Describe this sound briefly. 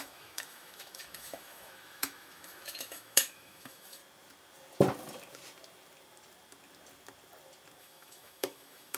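Spatula knocking and scraping against a stainless steel bowl while folding whipped cream into a liquid cream mixture: scattered sharp clicks.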